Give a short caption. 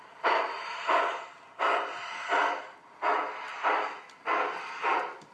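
Sound unit of an LGB G-scale Sumpter Valley 2-6-6-2 steam locomotive model giving a short whistle.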